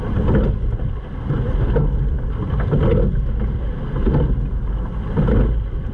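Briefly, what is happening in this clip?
Sculling boat under way.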